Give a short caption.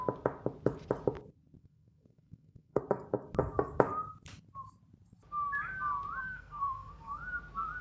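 A person whistling a wandering, unsteady tune, alternating with short bursts of rapid tapping or knocking.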